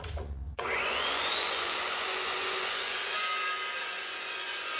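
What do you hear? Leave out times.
A few light clicks and knocks from the vise.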